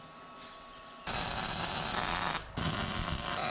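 Welding arc crackling as a hub is tack-welded onto a go-kart trailing arm. It starts suddenly about a second in, stops briefly, then starts again.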